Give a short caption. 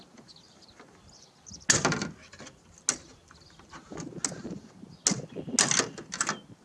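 Plastic trim tools prying the chrome trim cover off a 2016 Ford Explorer's factory roof rack: a series of sharp clicks and snaps as the retaining clips pop loose, with scraping and rubbing of the trim in between.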